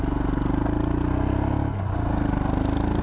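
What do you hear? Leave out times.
Royal Enfield Himalayan's single-cylinder engine pulling away from a slow, beating idle and accelerating.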